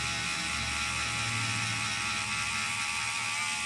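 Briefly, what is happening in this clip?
Small handheld rotary tool's electric motor whirring steadily as its felt polishing wheel buffs scratches out of a gold grill. Its pitch shifts now and then as the wheel is pressed on and eased off.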